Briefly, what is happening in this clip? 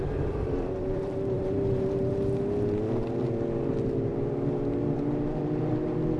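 Ski-Doo Renegade Enduro snowmobile's turbocharged three-cylinder 900 ACE engine running steadily along the trail.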